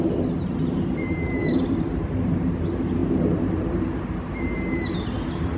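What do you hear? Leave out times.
Long-eared owl fledglings (branchers) giving their begging call.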